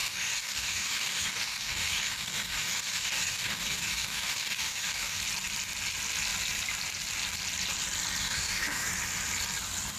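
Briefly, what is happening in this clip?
Sliced onions sizzling as they sauté in hot oil in a non-stick frying pan: a steady crackling hiss.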